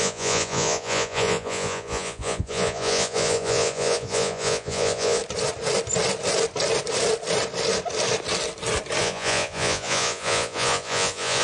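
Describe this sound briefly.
Hand-operated groundnut shelling machine at work.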